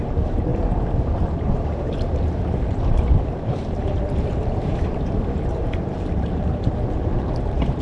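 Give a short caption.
Steady low rumble of wind on the microphone over water moving around an inflatable boat, with a few faint small ticks.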